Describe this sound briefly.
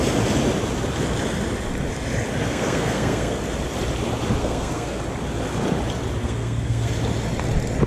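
Small sea waves breaking and washing over a rocky, pebbly shore, with wind buffeting the microphone.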